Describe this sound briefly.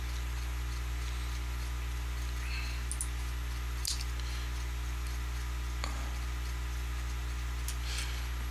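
Steady low hum of background room noise.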